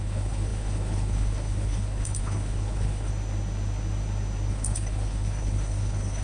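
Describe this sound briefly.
Steady low hum and room noise.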